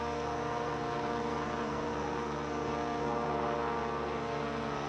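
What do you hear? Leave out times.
Tandem paramotor trike's engine and propeller droning steadily in flight, with rushing air.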